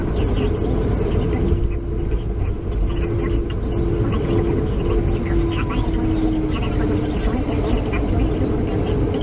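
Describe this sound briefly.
Cabin noise of a Ryanair Boeing 737-800 taxiing.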